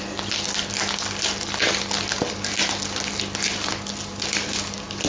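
A spatula stirring and scraping cold-porcelain paste of glue and cornstarch in a glass bowl, with irregular short scrapes and clicks against the glass over a faint steady hum. The paste has been microwaved three times and is starting to harden.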